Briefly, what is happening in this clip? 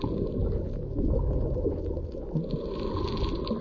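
Muffled underwater noise picked up by a camera held below the surface while snorkeling: an uneven low rumble and gurgle of moving water, with a few short hissing stretches.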